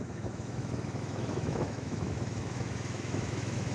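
Motorcycle engine running steadily at cruising speed, with a constant low hum, heard from the rider's seat.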